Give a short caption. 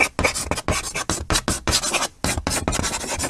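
Chalk writing on a blackboard.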